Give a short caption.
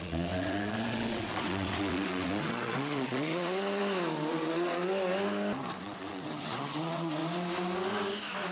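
Historic rally car's engine driven hard: repeatedly revving up and dropping back through gear changes.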